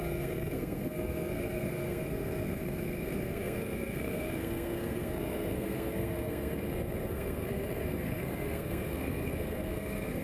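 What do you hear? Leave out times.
Suzuki M800's V-twin engine running on the move, its pitch rising and falling again and again as the throttle is rolled on and off, under heavy wind rush on the bike-mounted camera.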